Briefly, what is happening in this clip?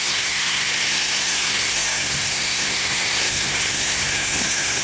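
NSW 32 class steam locomotive 3265 venting steam in a loud, steady hiss that runs on without a break.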